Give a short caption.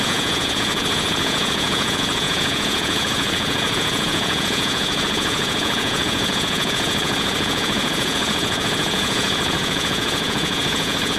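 Camera drone's motors and propellers whining steadily at a high pitch.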